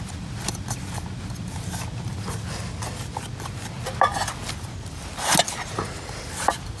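Pizza dough being kneaded by hand in a stainless steel pot on a wooden chopping board: soft rubbing and pressing at first. From about halfway through come four sharp knocks of the pot against the board, one of them a rougher scrape.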